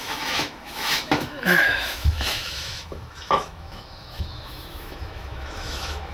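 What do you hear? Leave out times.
Hexagon tiles being handled and pressed into tile adhesive: quiet scraping and rubbing with a few light knocks.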